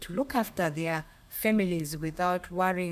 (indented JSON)
{
  "title": "The DA's Office, Binga, Zimbabwe - There's a purpose for me being here...",
  "date": "2016-05-31 15:05:00",
  "description": "Mrs. Lydia Banda Ndeti, the District Administrator for Binga, gives us detailed insights in to the daily lives and situations of the rural women in this remote part of the country. As a widow and single mother, she compassionately feels for the women and girls in her district and encourage women to support each other.",
  "latitude": "-17.62",
  "longitude": "27.34",
  "altitude": "628",
  "timezone": "Africa/Harare"
}